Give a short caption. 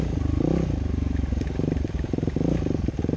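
Husqvarna TE 449's single-cylinder four-stroke dirt bike engine idling.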